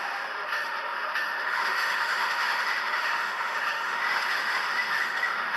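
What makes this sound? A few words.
model train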